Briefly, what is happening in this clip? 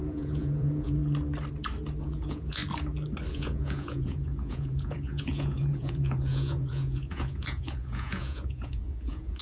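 Close-up eating sounds of a person eating rice and meat by hand: chewing with wet mouth clicks and smacks and occasional crunches.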